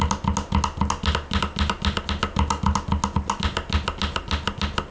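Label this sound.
keyboard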